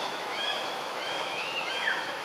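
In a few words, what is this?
bird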